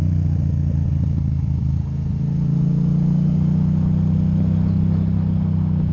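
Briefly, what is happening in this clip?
Yamaha MT-07 parallel-twin engine running loud through an Akrapovic titanium exhaust with the dB killer removed.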